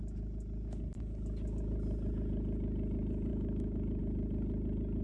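Maruti Suzuki Swift engine idling steadily, heard up close at the tailpipe of its aftermarket valvetronic exhaust.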